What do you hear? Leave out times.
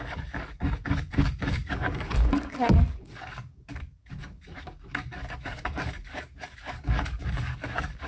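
Unactivated slime mixture being stirred in a plastic pumpkin bucket.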